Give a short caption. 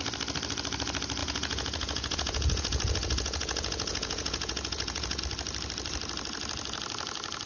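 Small homemade live steam engine running.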